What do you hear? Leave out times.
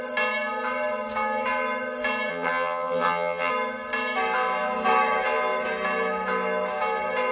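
Bronze church bells, cast in 1949 by Petit & Gebr. Edelbrock, swinging and ringing in the tower. After a few faint clicks.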